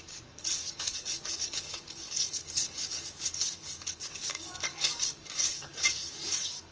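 Toothbrush bristles scrubbing the wet chambers of a formicarium, in quick irregular back-and-forth strokes, a few a second.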